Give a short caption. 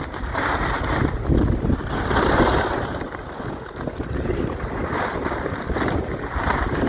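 Wind rushing over the microphone, together with the hiss and scrape of gliding down a groomed snow piste, swelling louder in waves.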